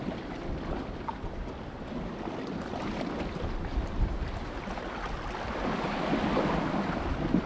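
Wind buffeting the microphone over the steady wash of waves, swelling louder about five and a half seconds in.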